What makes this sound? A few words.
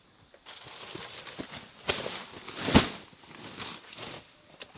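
insects, sacks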